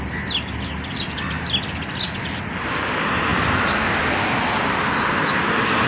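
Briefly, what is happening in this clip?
Many birds chirping and calling in the trees, short high calls coming thick and fast over steady background noise.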